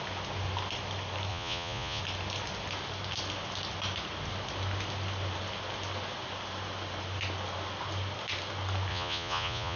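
Steady sizzling hiss with scattered sharp pops and crackles from a hot tawa heating on the stove, over a low hum.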